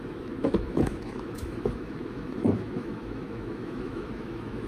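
Balinese kittens playing with a feather wand toy on carpet: a few soft thumps and knocks, the loudest about a second in and again just past the middle, over a low steady room hum.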